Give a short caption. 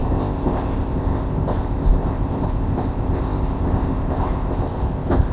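Canadian Pacific double-stack container freight train rolling across a steel trestle bridge: a steady, loud rumble of wheels on rail and steel deck.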